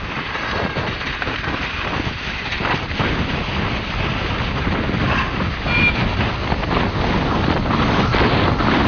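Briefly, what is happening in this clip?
Wind buffeting the microphone of a mountain bike descending fast over a snowfield, with the bike's tyres and frame rattling over the soft, rutted snow in short knocks.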